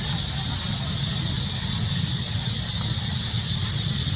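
Steady outdoor ambience: a constant high-pitched insect drone over a low rumble.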